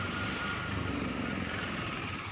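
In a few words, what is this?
backhoe loader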